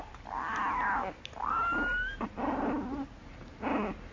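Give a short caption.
Shiba Inu puppies play-fighting: a rapid string of short, high-pitched squeals and whines that slide up and down, mixed with small growls.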